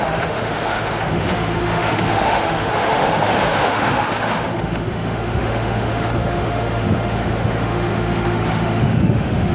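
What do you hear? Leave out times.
1999 Bobcat 873 skid steer's four-cylinder diesel engine running steadily, with wind buffeting the microphone.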